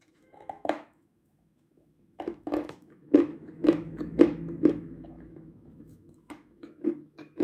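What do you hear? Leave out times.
Somewhat hard, crisp meringue being bitten and chewed close to the microphone.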